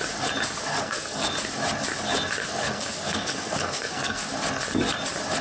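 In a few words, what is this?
steam engine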